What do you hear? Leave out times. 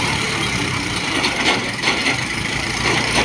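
Diesel engines of a tractor and a JCB backhoe loader working in a quarry pit, their pitch rising and falling as they are revved under load.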